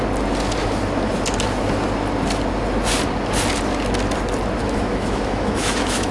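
Soft whipped butter mixture scraped with a spatula out of a stainless steel bowl onto parchment paper: a few quiet scrapes and squishes over a steady kitchen hum.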